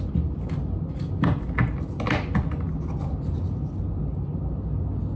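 Small handling noises: light scratching and rubbing, with a few sharp taps and clicks clustered a second or two in, as gingerbread cookie pieces and an icing piping bag are handled on a table.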